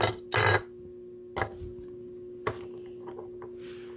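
Hard plastic card case knocking sharply twice against a wooden tabletop as it is set down, followed by a couple of faint clicks.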